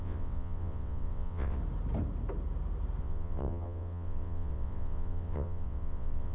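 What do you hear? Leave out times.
Cabover semi truck's diesel engine running steadily.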